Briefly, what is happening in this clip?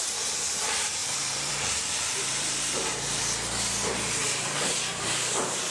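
Gas welding torch flame hissing steadily as it singes the fur off palm civet carcasses, with scattered sharp crackles.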